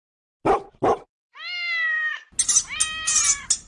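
Recorded domestic animal sounds played from a phone app: a dog barks twice, then a cat meows once, followed by a second, rougher call whose pitch falls, mixed with hissy noise.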